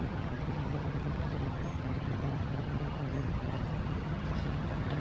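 Steady city street ambience: a low, even rumble of distant traffic.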